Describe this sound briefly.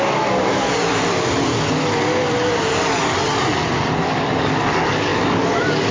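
A field of IMCA Modified dirt-track race cars' V8 engines running hard around the oval. Their pitch rises and falls as cars pass, with no break.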